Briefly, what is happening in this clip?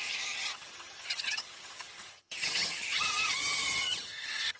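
Irregular sharp knocks and clicks, with high chirping calls that fall in pitch between them. The sound cuts off abruptly several times.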